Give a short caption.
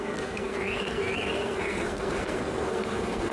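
A honeybee colony buzzing steadily from an open hive during a frame inspection.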